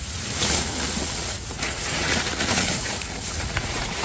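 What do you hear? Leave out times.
Steady rumbling noise like wind buffeting the microphone, with a few faint knocks.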